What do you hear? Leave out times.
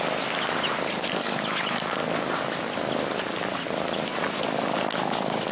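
Kittens purring steadily close up, the purr swelling and fading in a slow, even rhythm, with rapid wet sucking and slurping clicks over it from a kitten suckling on fur as if nursing.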